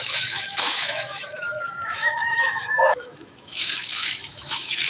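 Rustling and crunching of dry grass and leaf litter underfoot and against squash vines, in two bursts, about a second in and again near the end. A faint drawn-out call sounds in the background in between.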